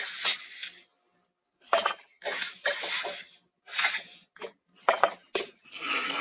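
Dry uncooked rice scooped with a plastic measuring cup and poured into a metal pot: several short rattling rushes of grains, one after another. Near the end, tap water starts running steadily into the pot to wash the rice.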